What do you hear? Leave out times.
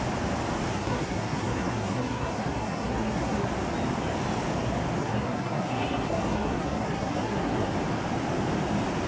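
Steady city street traffic noise.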